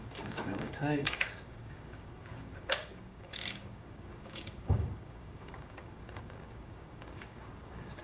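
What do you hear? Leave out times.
Hand socket ratchet clicking in short runs as bolts are run down on the engine, with loose clinks of tools and a couple of dull knocks in between.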